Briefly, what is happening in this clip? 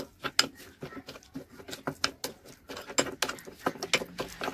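Metal spoon clicking and scraping against a glass bowl while stirring a ground spice-powder stuffing into a paste with a little water.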